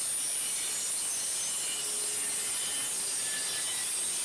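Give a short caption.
Angle grinder's cut-off wheel cutting through the steel wall of a propane tank: a loud, steady grinding with a high whine.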